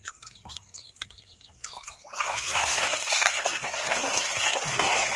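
Splashing of bare feet wading quickly through shallow river water, with scattered small drips and splashes at first and turning into loud, continuous splashing and sloshing about two and a half seconds in.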